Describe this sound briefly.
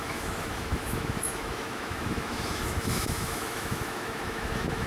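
Steady fan hum with a constant faint whine, under irregular low rumbling and a few soft bumps of handling noise on the microphone.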